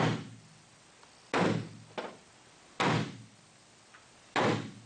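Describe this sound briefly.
Taiko drum struck with wooden sticks.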